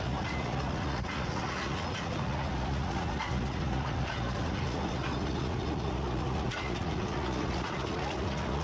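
Rail vehicle running along the track: a steady engine drone with a busy clatter of wheels over the rails.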